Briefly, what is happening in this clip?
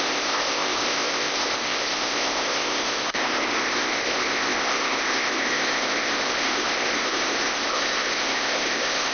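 Heavy tropical rain pouring, a dense steady rush of water.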